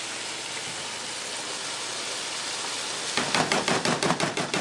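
Tomato sauce sizzling as it is poured from a can into a hot pan of sautéed vegetables. About three seconds in, a fast run of sharp crackles sets in and grows louder.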